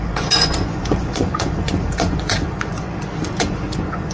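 Metal spoon clinking against a stainless steel mixing bowl while stirring thick pumpkin cake batter by hand: irregular sharp clicks, a few a second.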